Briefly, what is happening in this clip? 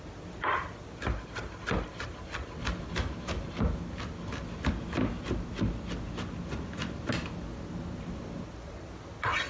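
Kitchen knife chopping garlic on a cutting board.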